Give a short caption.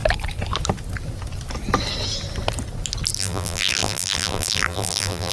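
Wet mouth sounds close on a 3Dio binaural microphone's silicone ear: scattered licks, smacks and sharp clicks.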